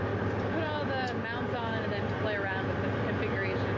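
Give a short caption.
A fishing boat's engine running at a steady, even hum, with people talking indistinctly over it throughout.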